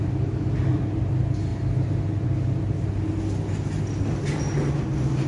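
A steady low machine hum with a rumble under it, holding level.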